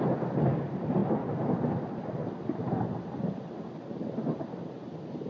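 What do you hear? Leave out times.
Thunder.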